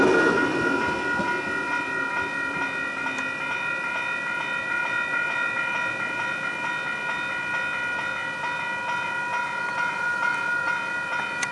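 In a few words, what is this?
electric train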